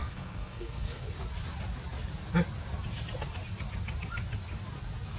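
Outdoor forest ambience: a steady high thin whine over a low rumble, with a few faint chirps and quick ticks, and a single sharp click about halfway through.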